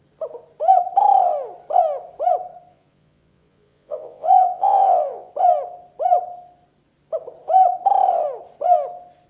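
Spotted dove cooing: three phrases, each a short note followed by a longer note and two or three shorter arched notes, with a pause of about a second between phrases.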